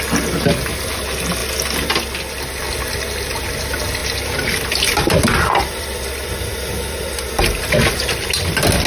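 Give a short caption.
Kitchen tap running steadily into a stainless steel sink while plastic dishes, a baby bottle and a spoon are rinsed and handled. Water splashing and dishes clattering come in several irregular bursts.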